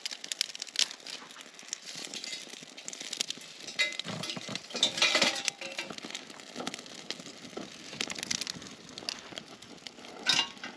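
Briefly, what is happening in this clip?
Small wood fire crackling and snapping as twigs catch in a stainless-steel hobo stove.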